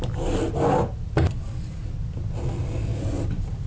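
Pencil scratching lines onto drywall along a straightedge, the rule rubbing and sliding against the board's paper face, with a knock about one and a half seconds in.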